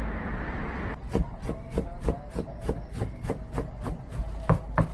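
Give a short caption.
A steady wash of street noise.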